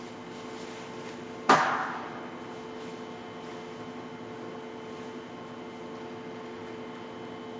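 A steady machine hum of several even tones from shop equipment, broken about two seconds in by a single sharp knock that rings briefly.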